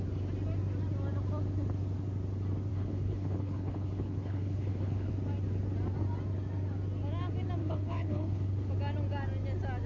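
A boat's engine droning steadily under way, with water rushing along the hull; voices talk over it in the last few seconds.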